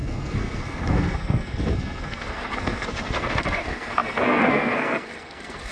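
Wind buffeting the camera microphone over the rumble and rattle of mountain-bike tyres rolling on a dirt and gravel trail. A harsh hiss about four and a half seconds in as the bike brakes, then the noise drops as it slows.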